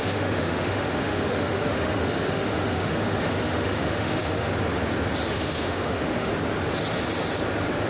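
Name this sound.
arc welding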